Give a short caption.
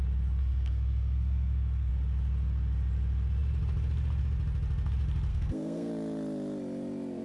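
Car engine sound: a loud, steady low rumble.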